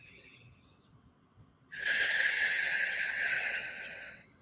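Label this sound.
breath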